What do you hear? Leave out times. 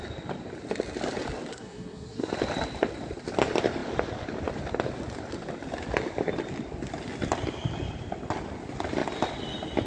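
Lunar New Year fireworks going off all around, a dense rolling patter of distant bangs and pops that never lets up.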